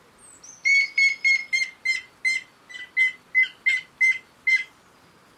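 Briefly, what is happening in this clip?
Grey-headed woodpecker singing.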